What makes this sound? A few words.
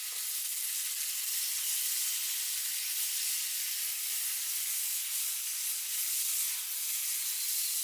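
hiss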